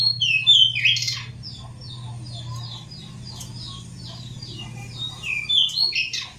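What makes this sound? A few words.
songbird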